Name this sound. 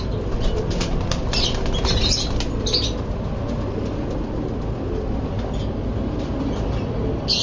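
pigeon wings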